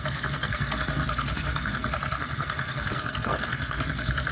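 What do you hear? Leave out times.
Two small flame-eater (vacuum) engines, Bengs Modellbau 'Laura' models with glass cylinders and pistons, running together with a steady, fast, light mechanical rhythm.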